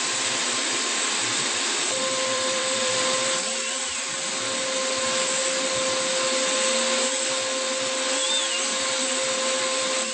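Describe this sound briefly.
Vacuum cleaner running steadily with a constant whine, its suction drawing air through a 3D-printed air turbine on the hose end.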